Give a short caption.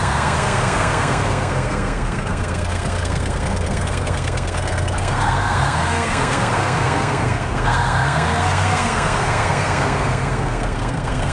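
1986 Ford LTL 9000 log truck's diesel engine idling steadily.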